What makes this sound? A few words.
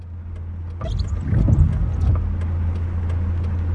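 car engine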